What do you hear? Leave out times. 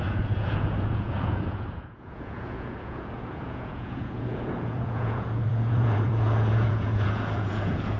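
Airbus A400M Atlas's four turboprops at take-off power as it lifts off, a steady drone with a low hum.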